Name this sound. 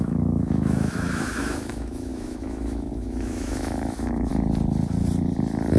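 cat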